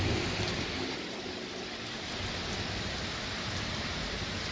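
Heavy rain pouring down steadily on pavement, trees and parked cars during a thunderstorm.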